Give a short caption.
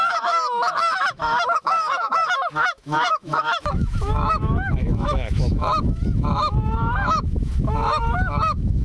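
Canada goose call blown in rapid honks and clucks to work a flock locking into the decoys.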